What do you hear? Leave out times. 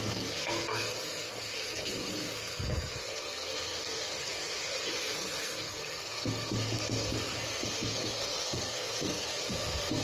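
Onion-tomato masala sizzling as it fries in a pot, stirred with a wooden spoon. Steady sizzle.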